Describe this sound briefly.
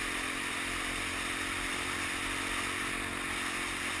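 Suzuki DR-Z dual-sport motorcycle's single-cylinder four-stroke engine running under way.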